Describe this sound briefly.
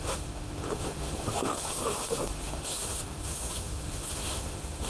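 Packaging around rose seedlings being handled and opened, crinkling and tearing.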